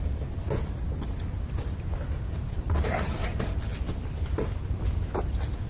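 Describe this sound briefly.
A basketball thudding on an asphalt court and slapping into hands as it is rebounded and passed back out: a few single thuds.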